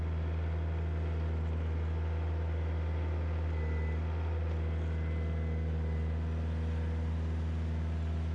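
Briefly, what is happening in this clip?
Kioti DK40se compact tractor's diesel engine running steadily while the tractor works its front-loader grapple.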